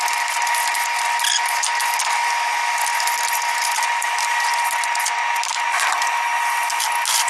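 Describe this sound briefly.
Diced vegetables and ground protein frying in a skillet, crackling, with scraping and clicking as they are stirred and tossed in the pan.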